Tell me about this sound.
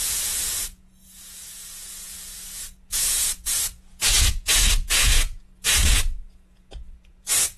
Sound effects > Objects / House appliances
Compressed air spray
The sounds from a can of compressed air being sprayed near a TalkGo mic, recorded in OBS and converted in Shotcut. This sound is original and was not taken from anywhere else.
can, burst, air